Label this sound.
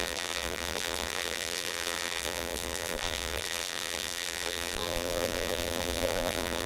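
plastic bag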